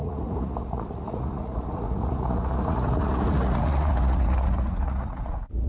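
Jeep Renegade with its 1.0-litre three-cylinder turbo petrol engine approaching on a gravel road: engine rumble and tyres crunching over gravel, growing louder as it nears, loudest about four to five seconds in. The sound cuts off near the end.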